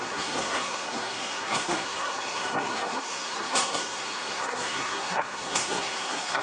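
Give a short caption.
Diesel railcar running along the line, heard from its open-air deck: steady wheel and wind noise with scattered clicks from the rails.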